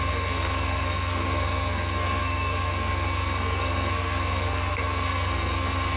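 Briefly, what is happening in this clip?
Steady low electrical hum with even background hiss and a thin steady whine, with a few faint clicks scattered through it.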